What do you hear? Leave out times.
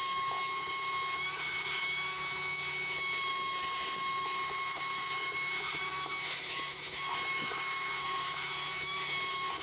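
Vacuum cleaner running steadily with a constant whine, its hose sucking up loose rust flakes and debris from a rusted-out generator drip pan.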